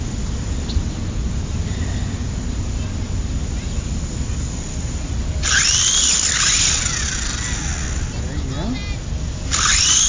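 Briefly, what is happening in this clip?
A toy RC helicopter's small electric rotor motors whine up in two short bursts, each rising in pitch and falling away.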